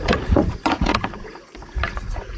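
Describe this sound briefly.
Irregular knocks, thumps and rustling of a rubber-mesh landing net and its frame against a plastic kayak while a bass is gripped in the net by hand.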